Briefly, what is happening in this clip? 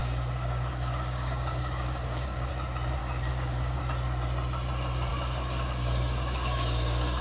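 Komatsu D20P bulldozer's diesel engine running steadily under work.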